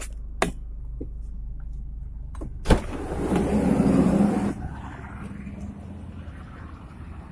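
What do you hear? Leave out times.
A few sharp clicks.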